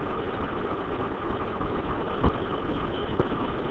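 Steady background hum and hiss of a room picked up by a desk microphone, with a few faint clicks, one about two and a half seconds in and another near the end.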